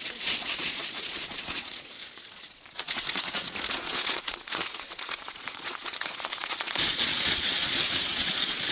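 Thin plastic carrier bag crinkling and rustling as dry red breadcrumb groundbait is poured into it from its packet and mixed in by hand, with many small crackles. The rustling gets louder and denser about seven seconds in, as both hands work the bag.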